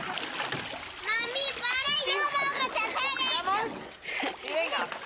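Children shouting and squealing over water splashing in a swimming pool. The loudest high-pitched calls come from about one to three and a half seconds in.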